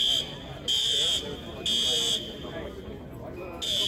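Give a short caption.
Fire alarm horns (System Sensor and Gentex horn/strobes) sounding the temporal code 3 evacuation signal: three short high blasts.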